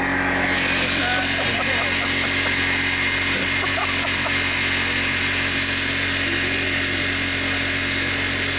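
Electric beard trimmer running with a steady buzz as it cuts through a full beard. Faint voices in the background.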